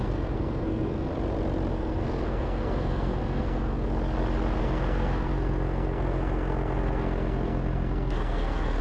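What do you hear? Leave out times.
Paramotor engine and propeller running steadily in flight, with wind on the microphone.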